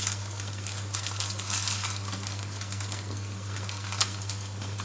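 Light, irregular taps and crinkles of plastic film lining a baking tray as hands press and adjust it around a soft, freshly poured mixture, over a steady low hum.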